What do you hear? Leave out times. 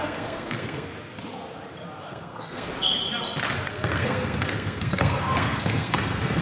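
Live basketball game sound in a large echoing gym: a basketball bouncing on the hardwood floor in repeated sharp knocks, short high-pitched sneaker squeaks, and players' voices calling out on the court.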